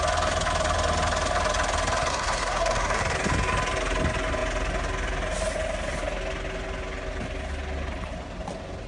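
Fire truck engine running steadily at close range, with a steady whine over it. It gets much louder suddenly about a third of half a second in and eases off slightly toward the end.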